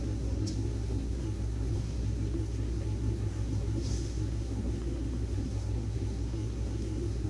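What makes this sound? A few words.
background rumble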